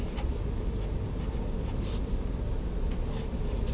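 Sharpie marker writing numbers on paper: a few short, faint felt-tip strokes over a low steady room hum.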